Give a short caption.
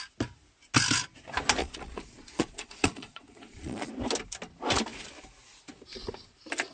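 Plastic centre-console trim panel around a car's cigarette lighter socket being pried and pulled loose by hand: a busy run of plastic clicks, rattles and scrapes.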